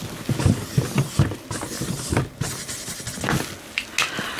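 Felt-tip marker drawing circles on a sheet of card laid on a cardboard box: faint, irregular scratchy strokes, with a sharper click near the end.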